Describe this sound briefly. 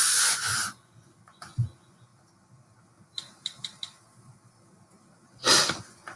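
Handling noises of a tablet in a folio case on a table.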